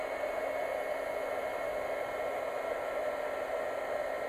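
Handheld embossing heat gun running steadily, blowing hot air with an even whir as it melts clear embossing powder on card stock.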